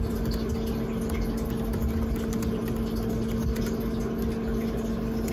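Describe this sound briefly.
Typing on a laptop keyboard: irregular soft key clicks over a steady low hum.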